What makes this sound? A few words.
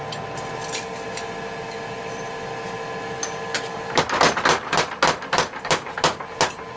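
metal taps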